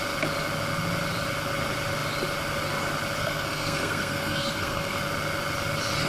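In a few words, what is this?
electric motor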